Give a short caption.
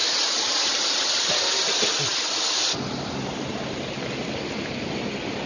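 Rushing water of a mountain stream and waterfall, a steady bright hiss.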